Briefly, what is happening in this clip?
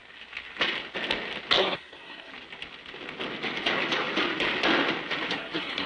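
Irregular splashes and steps in shallow water inside a concrete storm drain.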